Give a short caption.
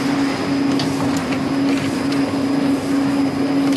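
ST440 semi-automatic wire saddle stitching machine running with a steady hum and a few faint clicks.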